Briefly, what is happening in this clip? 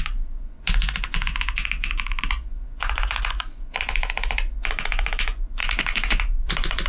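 Fast typing on a KBD67 Lite R1 mechanical keyboard with lubed, filmed Gateron Black Ink V2 linear switches and Cherry-profile keycaps.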